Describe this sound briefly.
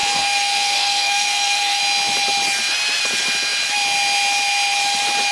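Handheld leaf blower running at steady full speed. It gives a high whine over a rush of air as it clears leaf and twig debris off a roof, and the whine dips briefly a few times.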